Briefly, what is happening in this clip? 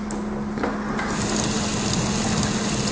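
A couple of light clicks.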